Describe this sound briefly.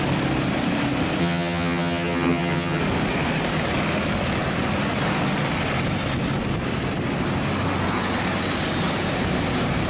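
Steady rush of road and wind noise with engine hum, riding in city traffic among motorcycles.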